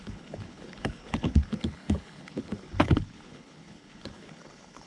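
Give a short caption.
Water splashing and sloshing, with irregular sharp knocks and clicks.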